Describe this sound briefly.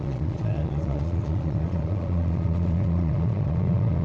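A moving road vehicle heard from inside: a steady low engine and road drone while driving.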